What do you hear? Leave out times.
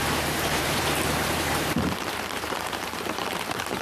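Steady rain falling on water.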